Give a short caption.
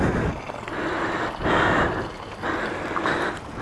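Handling and rustling noises over a steady rushing noise.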